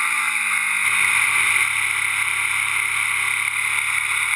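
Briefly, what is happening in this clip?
Onboard sound of a motorcycle riding along: the engine holds a steady note under wind and road rush.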